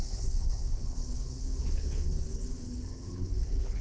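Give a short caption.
A steady, high-pitched chorus of insects over an uneven low rumble.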